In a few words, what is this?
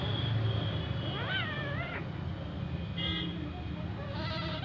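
cat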